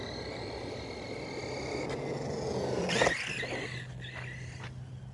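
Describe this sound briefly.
Redcat Kaiju RC monster truck's brushless electric motor whining up and down in pitch through repeated bursts of throttle as the truck drifts on wet asphalt.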